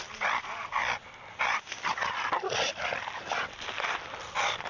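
A dog vocalising excitedly in quick, short bursts of barks and yelps, two or three a second. It is tied back and worked up by a toy it can see but can't reach.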